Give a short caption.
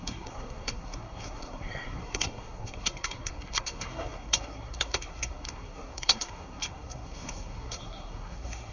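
Eating at a table: many short sharp clicks of a metal fork and spoon against plates and bowls, along with chewing, over a steady low rumble.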